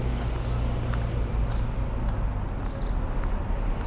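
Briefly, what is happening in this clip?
Outdoor street ambience: a steady low rumble of car traffic on a town street.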